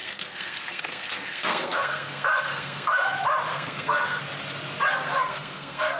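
A dog barking repeatedly, a run of about ten short barks and yelps starting a couple of seconds in.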